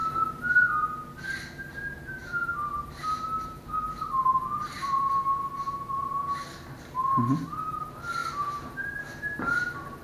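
An interactive robotic chair whistles a wandering tune, a single clear whistle stepping between notes with short glides. Brief scratchy noises come between the phrases, and there is a low knock about seven seconds in as the chair moves.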